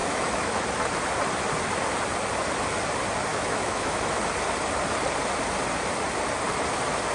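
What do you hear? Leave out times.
River water rushing in a steady, even noise that does not change.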